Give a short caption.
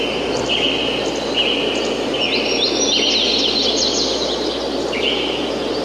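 Ambient soundscape of repeated bird-like chirps and trills over a steady wash of noise, swelling and easing in clusters.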